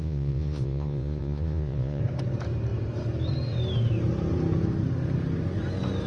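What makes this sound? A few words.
engine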